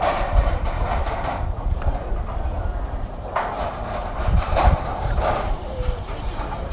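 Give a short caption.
Footsteps on asphalt: a handful of irregularly spaced scuffs and steps over a steady low rumble.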